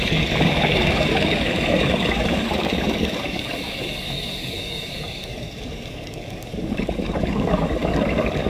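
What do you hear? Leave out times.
Scuba diver's regulator breathing underwater.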